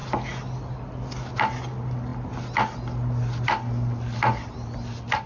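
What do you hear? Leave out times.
Chef's knife chopping vegetables (red onion, zucchini, red bell pepper) on a bamboo cutting board: about a dozen separate knocks of the blade striking the board, unevenly spaced.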